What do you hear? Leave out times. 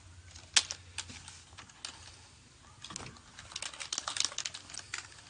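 Computer keyboard being typed on: a few scattered clicks.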